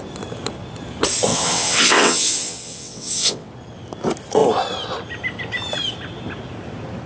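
Air hissing out of a punctured truck tire for about two seconds as a plug insertion tool forces a cement-coated plug into the hole in the tread.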